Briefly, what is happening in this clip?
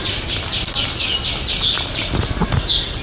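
A cat and kitten eating from a plastic food packet: soft rapid chewing and lapping clicks with crinkling of the packet.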